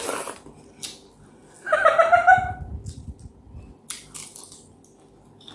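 Eating with the hands: a short slurp near the start, then faint clicks of a cooked prawn being peeled by hand. About one and a half seconds in, the loudest sound is a short, high-pitched, slightly rising call.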